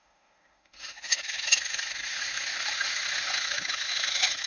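Hand hacksaw cutting through 4 mm steel flat bar held in a vise. The sawing starts about half a second in, runs steadily for about four seconds with a couple of sharp clicks near its start, then stops.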